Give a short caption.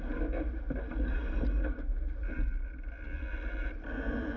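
Sailing keelboat under way: water rushing along the hull and wind rumbling on the microphone.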